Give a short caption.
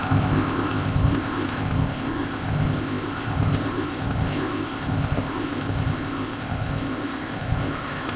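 Yamaha EF2800iSE inverter generator's small single-cylinder four-stroke engine running steadily, a constant hum with an even, regular pulse, while it supplies power to its outlets.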